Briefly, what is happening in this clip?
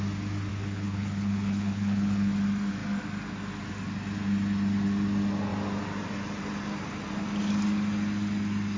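Steady low hum of a motor running, with a few faint clicks of steel clutch springs being handled.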